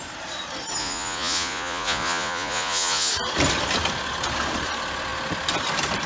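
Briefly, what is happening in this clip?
Diesel engine of an automated side-loader garbage truck working along the street, its pitch rising and falling.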